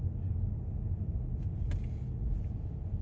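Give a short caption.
Steady low rumble of a car driving, heard from inside the cabin, with a couple of faint clicks.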